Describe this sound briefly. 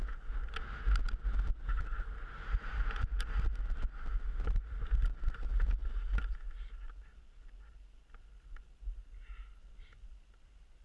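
Skis scraping and clattering over chopped-up, bumpy snow, with many sharp knocks as they hit the bumps, under a low rumble of wind buffeting the camera's microphone.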